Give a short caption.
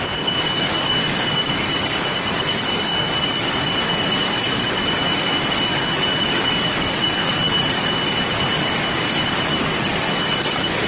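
Steady jungle ambience: an even hiss of background noise with a constant high-pitched drone of insects.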